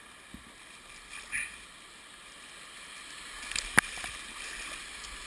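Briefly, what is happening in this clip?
Muffled rush of breaking surf and whitewater heard through a waterproof action-camera housing. A few sharp knocks and splashes break through.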